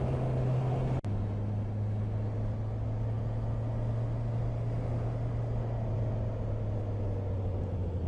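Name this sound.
car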